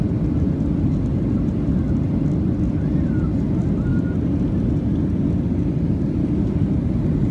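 Steady cabin noise of a Boeing 737 airliner climbing after takeoff: jet engines and rushing air heard inside the cabin as an even, low rumble.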